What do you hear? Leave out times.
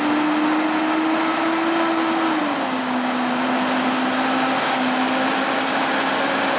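Diesel prime mover pulling a container semi-trailer, approaching and passing close by with a steady engine note and tyre noise.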